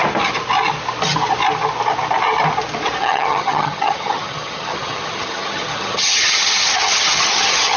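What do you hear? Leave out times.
A utensil stirring and scraping through a bubbling gravy base in a hot skillet, over a light sizzle.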